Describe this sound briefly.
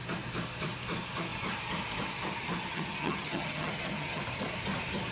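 Steam locomotive working a passenger train past.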